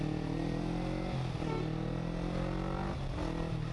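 Kawasaki Ninja 250 parallel-twin engine pulling under way, its pitch climbing gently with two short breaks, about a second and a half and three seconds in, over steady wind rush on the helmet-mounted microphone.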